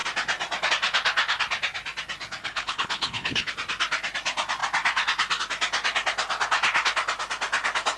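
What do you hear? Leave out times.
Steam locomotive 3801, a New South Wales C38 class Pacific, working a passenger train towards the listener.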